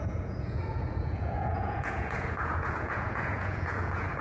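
Several people clapping their hands, starting suddenly about halfway through and going on as a quick run of irregular claps, over faint voices.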